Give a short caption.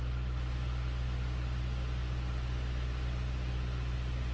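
Light aircraft's engine and propeller droning steadily at a constant power setting, heard inside the cockpit.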